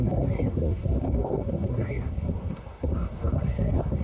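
Gusty wind buffeting a phone's microphone in a loud, uneven rumble, over small waves washing around the feet at the water's edge. A few faint distant voices come through.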